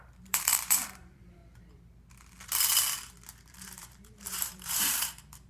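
Small hard pieces rattling and clinking in a clear plastic container as a toddler scoops and drops them, in four short bursts of clatter.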